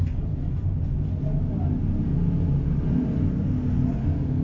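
Steady low rumble of a running motor, even and unbroken.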